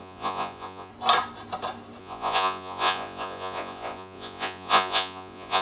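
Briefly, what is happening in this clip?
Metal parts of a meat grinder's head (the fine grinding plate, blade and housing) clinking and clattering as they are fitted together by hand: a long run of sharp irregular clicks.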